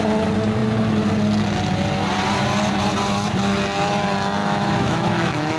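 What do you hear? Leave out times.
Several demolition derby cars' engines running and revving at once, their pitches rising and falling against each other as the cars accelerate and back off around the dirt arena.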